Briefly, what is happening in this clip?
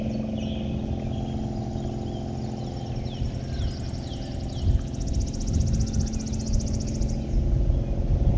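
Steady hum of a bow-mounted electric trolling motor, with birds chirping.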